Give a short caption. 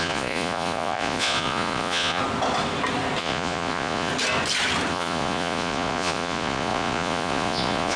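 Kitchen clatter: metal utensils and cookware knocking and clinking against pots and dishes in irregular strokes.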